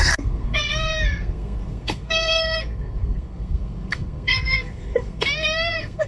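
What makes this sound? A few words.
cat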